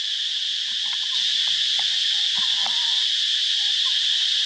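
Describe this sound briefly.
Steady high-pitched drone of an insect chorus.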